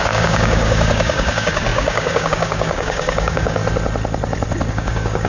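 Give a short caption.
Vintage Bell UH-1 "Huey" helicopter flying low and slow close by, its two-bladed main rotor beating rapidly and evenly, with a thin steady high whine above the beat.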